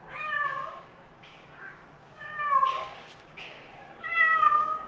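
Frightened black-and-white domestic shorthair cat meowing three times, each call under a second long and falling slightly in pitch, with a faint short call between the first two.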